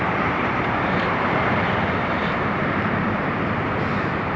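Steady rush of wind and road noise from a pickup truck moving slowly, heard from the open truck bed with wind on the microphone.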